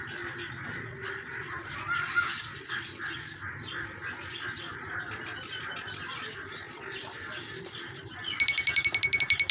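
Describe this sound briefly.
Birds chirping in the background, faint and scattered.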